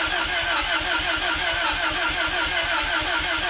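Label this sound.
rotary engine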